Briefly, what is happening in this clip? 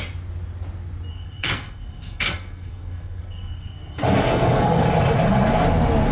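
New Flyer C40LF bus engine heard from inside the cabin, idling low and steady with a few sharp clicks.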